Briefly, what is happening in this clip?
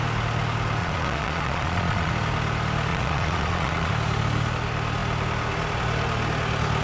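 Mahindra four-wheel-drive tractor's diesel engine running steadily as the tractor pushes a front-loader bucket of dirt.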